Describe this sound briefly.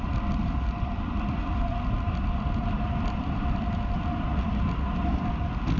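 Steady rush of wind buffeting a GoPro's microphone on a road bike riding at about 36 km/h on Roval Rapide CLX 50 carbon wheels, mixed with road noise from the rolling bike.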